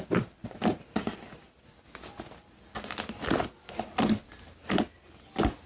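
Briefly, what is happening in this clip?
Fluffy slime made with shaving cream being stretched and pulled apart by hand, giving irregular short sticky pops and crackles.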